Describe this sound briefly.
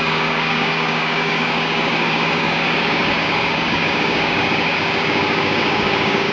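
47cc Chuanqi V12 model petrol engine being spun over by an electric drill on its crank pulley, the drill motor whining steadily.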